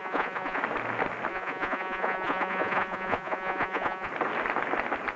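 Audience applauding steadily, a dense clatter of many hands clapping.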